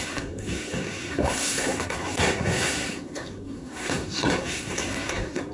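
Uno playing cards being handled and laid down on a table: a few light slaps and taps with soft rustling, the sharpest about two and a half seconds in, over a faint steady hum.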